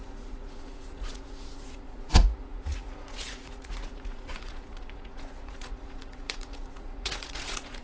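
Rustling and crinkling of a football jersey and its bag being handled and packed, with one sharp knock about two and a half seconds in and a longer burst of rustling near the end, over a steady faint hum.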